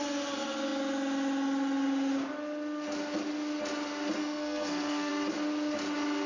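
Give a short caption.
Hydraulic press pump and motor running with a steady hum.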